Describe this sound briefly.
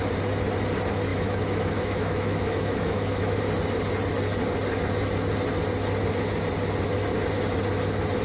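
Single-cylinder oil engine converted to an air compressor, belt-driven by an electric motor, running steadily.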